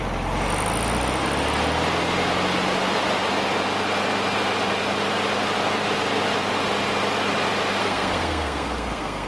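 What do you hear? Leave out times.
Classic VW Beetle's air-cooled flat-four engine revved by hand at the carburettor.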